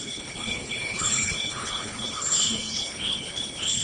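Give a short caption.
Insects trilling steadily.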